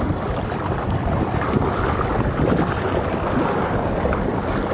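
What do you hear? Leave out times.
Wind buffeting the camera microphone over choppy sea water.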